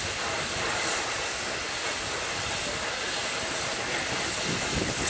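Steady hiss of steam escaping from the open cylinder drain cocks of BR Standard Class 7 steam locomotive 70000 'Britannia'.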